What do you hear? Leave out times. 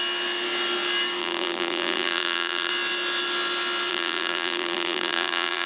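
Table saw running steadily, its blade cutting into a wooden seat blank pushed across it in a jig to scoop out a saddled chair seat.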